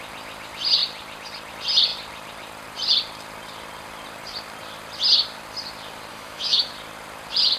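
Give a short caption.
A bird calling over a steady outdoor background.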